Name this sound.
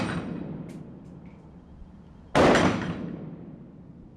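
rifle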